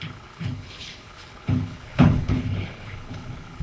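Soft handling sounds as PTFE plumber's tape is snipped with scissors and pressed onto the threads of a metal shower arm, with one sharper click about two seconds in.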